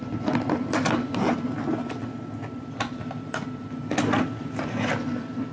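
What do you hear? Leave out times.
White cardboard box being handled and opened by hand: a string of short scrapes and clicks as the tuck flap slides out and the lid is lifted, over a faint steady hum.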